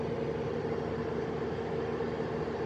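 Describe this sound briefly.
Kohler 1,000 kW standby generator set with its Mitsubishi diesel engine running steadily, a constant drone with a steady hum.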